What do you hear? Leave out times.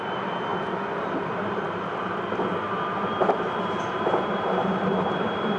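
Hokuetsu Express HK100 electric train running, heard from inside the car.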